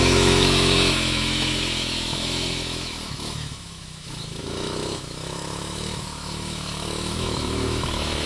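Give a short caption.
Home-made buggy's 175cc Bajaj engine running as the buggy is driven.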